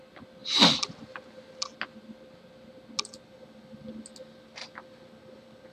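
Computer mouse buttons clicking, a dozen or so short irregular clicks, over a faint steady hum. A brief louder rush of noise comes about half a second in.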